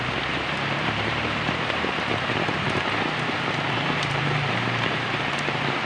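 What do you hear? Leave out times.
Heavy rain pouring steadily onto wet ground and puddles.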